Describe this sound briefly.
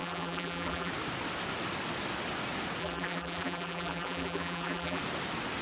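Water of a small waterfall cascading over rocks, a steady, unbroken rush.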